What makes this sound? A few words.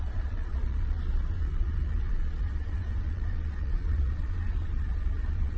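car engine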